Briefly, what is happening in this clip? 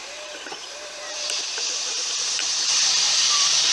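Steam locomotive venting steam.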